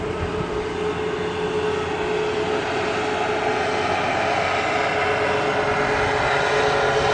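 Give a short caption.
Car engine held at steady revs while its tyres spin in deep snow, making a steady whine.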